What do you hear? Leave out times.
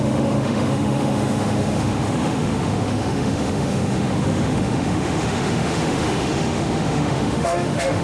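Parade of cruiser and touring motorcycles passing close by one after another at low speed, their engines running continuously.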